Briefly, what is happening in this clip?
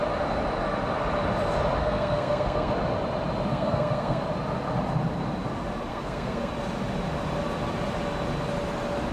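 Madrid Metro train running in a tunnel.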